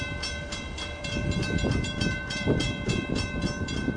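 Railroad crossing warning bell ringing steadily at about five strikes a second while the crossing gate lowers, over a low rumble; the bell cuts off near the end as the gate comes down.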